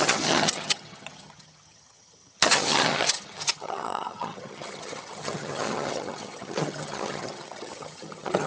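Two 12-gauge shotgun blasts about two and a half seconds apart, each ringing on for a moment. They are followed by a steady rush of noise with a few knocks.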